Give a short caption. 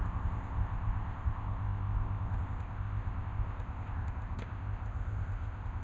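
Steady low rumble and hiss with scattered light clicks.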